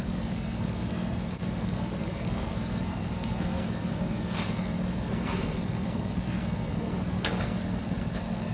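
Steady loud hiss with a low hum from a tabletop grill-and-hotpot station, food sizzling on the steel griddle.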